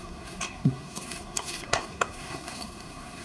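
Wooden spoon stirring a wet minced-pork and vegetable filling in a stainless steel mixing bowl. The mixing goes on steadily, with scattered clicks and knocks of the spoon; the loudest is a low knock about half a second in.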